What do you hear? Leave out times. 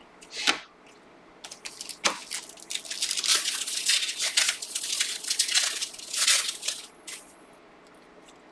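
Panini Prizm basketball trading cards being flipped through by hand, the slick cards sliding against each other in bursts of rustling, with a few sharp clicks and taps in between.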